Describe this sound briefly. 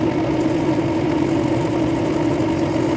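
Pillar drill motor running steadily, spinning a brass-and-dark-wood ring on a mandrel while 400-grit sandpaper is held against it, with a faint sanding hiss.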